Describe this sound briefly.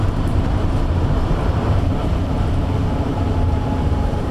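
Gardner 6LXB six-cylinder diesel engine of a Leyland Olympian bus pulling under way, heard inside the lower saloon: a loud, steady low drone with a few fainter higher whining tones that shift in pitch now and then.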